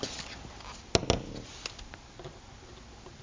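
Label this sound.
electric screwdriver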